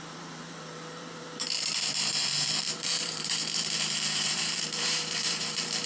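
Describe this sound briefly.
MIG welder arc crackling in bursts.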